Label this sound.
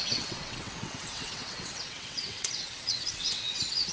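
birdsong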